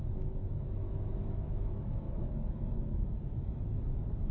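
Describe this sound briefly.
Car driven at speed on a street circuit: engine and road noise as a steady low rumble.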